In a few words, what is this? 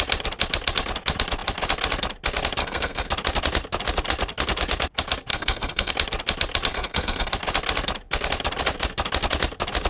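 typewriter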